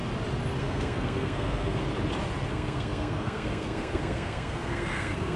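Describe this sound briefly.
Heavy loaded lorries' diesel engines running as the trucks turn slowly through a hairpin bend: a steady low rumble with some mechanical rattle.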